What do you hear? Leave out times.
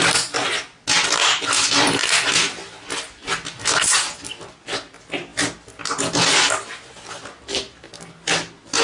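Clear glitter slime with flower confetti being squeezed and kneaded by hand, squelching and crackling in bursts.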